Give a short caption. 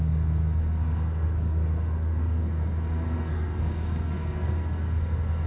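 A steady low motor hum, rising and falling slightly in strength.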